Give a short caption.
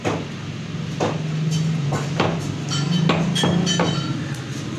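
Butcher's cleaver chopping lamb on a round wooden chopping block.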